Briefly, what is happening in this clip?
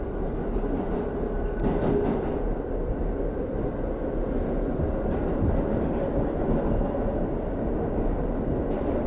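Inside a Bombardier R62A subway car under way in a tunnel: a steady roar of wheels on rails, with a faint whine that shifts in pitch and a few sharp knocks.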